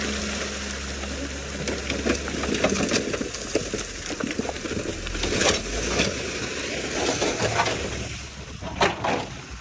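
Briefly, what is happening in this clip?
Heavy dump truck's diesel engine running with a low steady hum under a continuous crunching and clattering of rock sliding out of its tipped bed.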